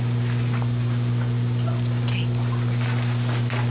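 A steady low electrical hum, with a few faint clicks and a softly spoken "okay" about two seconds in.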